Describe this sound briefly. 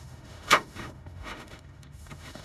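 Electric motor and gearbox of a radio-controlled rock crawler truck whirring as it works its way over rocks.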